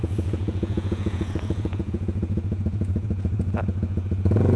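Honda CB150R's single-cylinder four-stroke engine running while the motorcycle is ridden, a steady, even putter of exhaust pulses that grows louder about four and a half seconds in.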